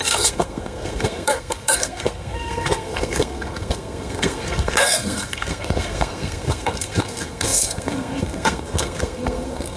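Metal spoon and fork scraping and clinking against a ceramic plate while gathering up noodles: a string of irregular scrapes and sharp clicks, the loudest about five seconds in.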